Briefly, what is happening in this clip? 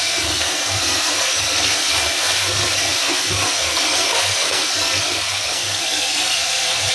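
Onion, chilli and tomato masala paste sizzling steadily in hot oil in a kadai as it is stirred with a wooden spatula, the paste being fried down (kosha) before the oil separates.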